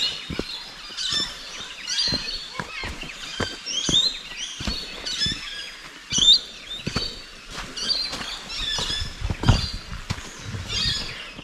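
Wild birds chirping and singing, many short rising and falling calls overlapping, over a walker's irregular footsteps on a dirt trail.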